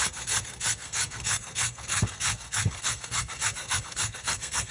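Raw sweet potato being grated on a hand-held metal grater: quick, even rasping strokes, about four or five a second, with two low knocks midway. The strokes stop suddenly near the end.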